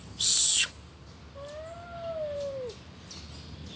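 Two cats in a territorial standoff: a short, sharp hiss about half a second in, then a long, drawn-out yowl that rises slightly and sinks again over about a second and a half.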